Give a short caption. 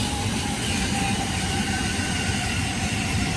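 Odakyu electric commuter train passing on the rails.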